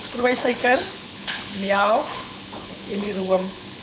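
A woman speaking in three short phrases over a steady background hiss.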